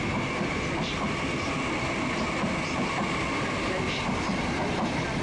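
Frecciarossa ETR1000 high-speed electric train rolling slowly out of the station: a steady rolling rumble under a steady high-pitched whine, with faint wheel clicks over the rail joints about once a second.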